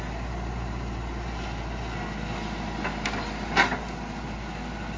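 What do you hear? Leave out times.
Hitachi hydraulic excavator's diesel engine running steadily under work, with a few short, sharp knocks spread through.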